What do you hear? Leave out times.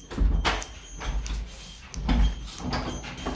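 Knocks, clicks and rattles from a wooden door and its lever-handle lock being handled as a new lock is fitted. Several dull thuds against the door come at irregular moments.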